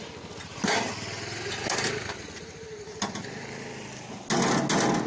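Turmeric rhizomes clattering out of a tipped two-wheeled metal hand cart, with sharp knocks about a half and one and a half seconds in. The loudest clatter comes about four seconds in. A steady low mechanical hum runs underneath.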